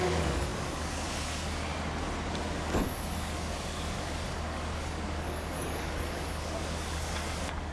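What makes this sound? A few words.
vehicle engine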